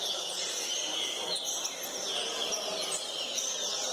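Several caged double-collared seedeaters (coleiros) singing at once, many overlapping high chirps and whistled phrases, over a steady murmur of people talking.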